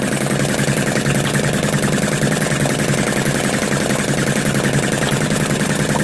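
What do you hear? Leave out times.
Small model flame-eater (vacuum) engine built as a Lanz Bulldog tractor, running steadily with a fast, even beat as it belt-drives a model Stuart oil-field pump jack.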